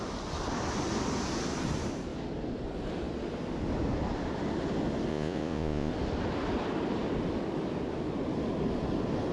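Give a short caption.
Ocean surf breaking and washing up a sandy beach in a continuous rush, with wind rumbling on the microphone.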